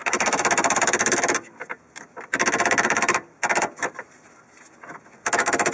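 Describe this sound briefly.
Ratchet wrench spun in runs of rapid, evenly spaced clicking.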